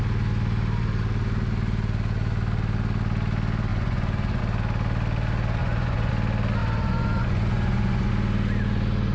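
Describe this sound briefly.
Small engine of a walk-behind power tiller running steadily at constant speed.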